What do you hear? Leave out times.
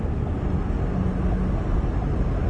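Steady road and engine noise inside a moving car's cabin: a constant low rumble of tyres on the road with a hiss above it.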